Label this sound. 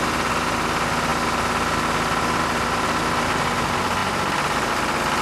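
model engine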